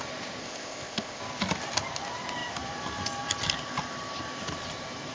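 Scattered light clicks and taps of a laptop hard drive being handled and pushed into a laptop's drive bay, about seven sharp ticks spread over a few seconds.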